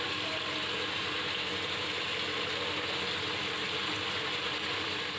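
Vegetable curry sizzling and bubbling in a metal pot as it is stirred with a spatula: a steady crackling hiss that begins to fade near the end.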